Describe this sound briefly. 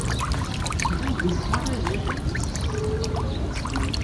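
A dense school of fish churning at the water surface.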